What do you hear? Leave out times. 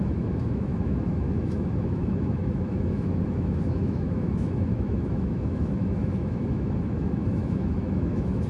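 Airbus A380 passenger cabin in cruise: a steady low rumble of airflow and engine noise, with a few faint clicks.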